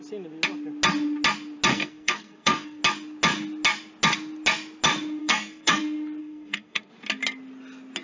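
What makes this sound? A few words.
hammer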